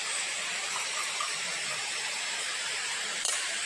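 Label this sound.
hiss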